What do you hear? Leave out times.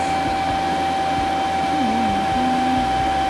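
Cooling fan of a Canaweld TIG AC/DC 201 Pulse-D welding machine running at full speed with a steady whine. This is the short fan run the machine does when it is first switched on, before the fan shuts down.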